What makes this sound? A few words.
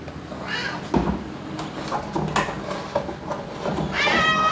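cat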